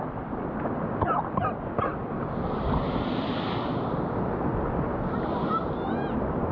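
Steady rush of water in a river pool fed by a small waterfall, with splashing close by. Two or three short, high voice cries come through briefly, about one and a half seconds in and again near the end.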